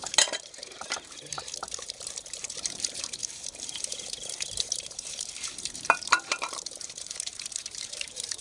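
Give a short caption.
Stainless-steel plates, bowls and cups clinking and scraping against each other and the concrete as they are washed by hand, with water splashing and dripping.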